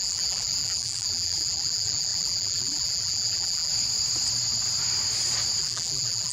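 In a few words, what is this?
insects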